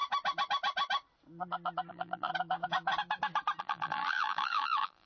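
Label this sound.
goose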